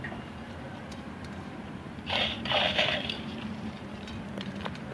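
Soft rustling of crisp fried bhujia sev being crumbled and sprinkled by hand over a plate of vadas, in two short bursts a little over two seconds in and near the middle, with a few faint ticks around them.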